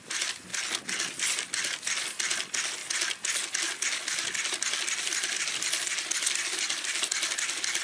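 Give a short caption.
mjbots quad A1 robot dog walking on grass.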